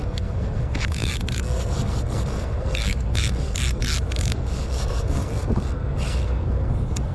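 Conventional saltwater fishing reel being cranked in against a fighting fish, its gears giving short repeated rasping whirs, about three a second from about three seconds in, over a steady low rumble.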